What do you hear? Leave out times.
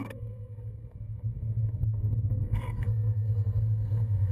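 Steady muffled rumble of wind and road vibration on a handlebar-mounted GoPro camera as a bicycle rides along a city street in traffic.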